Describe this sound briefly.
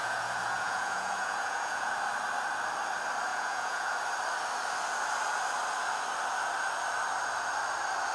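Pressure washer spraying thick foam through a Big Mouth foam cannon, a steady hiss.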